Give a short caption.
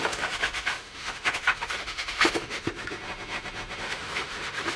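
A sponge scrubbing plastic multimeter case parts in a sink of soapy water: irregular rubbing and swishing, with a few sharper knocks.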